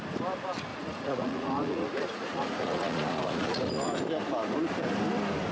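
Several people talking at once, with a vehicle engine running steadily underneath.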